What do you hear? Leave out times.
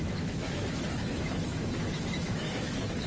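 Steady, loud running noise inside the cab of Southern Railway 2-8-0 steam locomotive No. 630 as it moves along the track, the wheels running on the rails.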